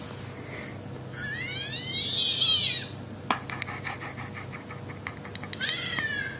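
Cat meowing: two high calls that rise and fall, about one and a half seconds in and again near the end. Between them comes a quick run of clicks, about seven a second.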